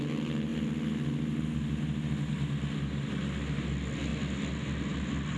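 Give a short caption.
Several North American T-6 Texans' Pratt & Whitney R-1340 nine-cylinder radial engines running together on the takeoff run, a loud steady drone.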